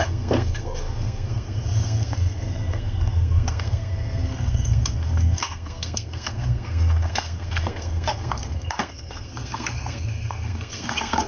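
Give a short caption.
Cardboard boxes and plastic packaging being handled and unpacked: scattered clicks, taps and crinkles over a steady low hum.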